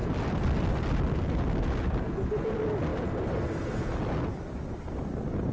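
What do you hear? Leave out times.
Moped engine running in town traffic.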